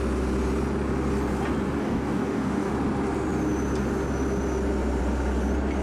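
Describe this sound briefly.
Diesel engine of an excavator running steadily under load as its bucket and blade push dirt.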